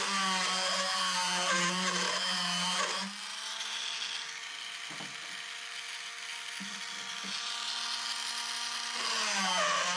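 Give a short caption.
Handheld rotary tool with a burr bit running as it burrs out a hole in a wooden bulkhead, a steady motor whine.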